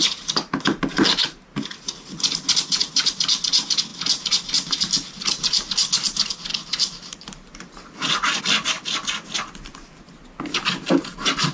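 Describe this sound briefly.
Wooden stylus scratching the black coating off a scratch-art card in fast, short, rasping strokes, with a few brief pauses.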